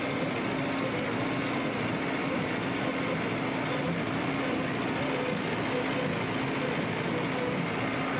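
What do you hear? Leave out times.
Mahindra Arjun Ultra-1 605 DI tractor's four-cylinder diesel engine running close by at a steady speed, a loud, even drone that does not change.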